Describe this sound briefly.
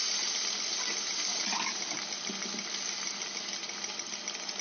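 Chicken broth boiling in a stainless steel pot: a steady bubbling hiss with scattered pops and clicks.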